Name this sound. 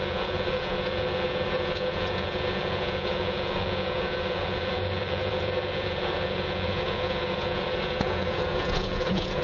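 loader engine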